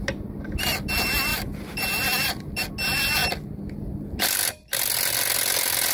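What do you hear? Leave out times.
Avid Power 20V cordless half-inch impact wrench hammering on a car's lug nut: a few short trigger bursts.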